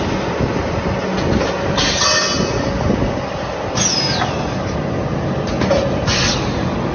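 Automatic wafer stick roll machine running with steady mechanical noise, broken about every two seconds by a short hiss of air that falls in pitch, from its pneumatic air lines.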